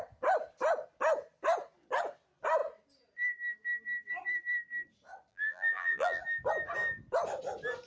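A puppy barking in a steady run, about two and a half barks a second. The barks stop a few seconds in and give way to a high, steady whistle-like tone, which breaks off and comes back. The barking starts again beneath it.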